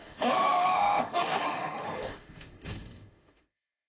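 A loud, drawn-out wailing call at a steady pitch, starting about half a second in and running in two parts to just past two seconds, followed by a few sharp knocks; the sound cuts off suddenly shortly before the end.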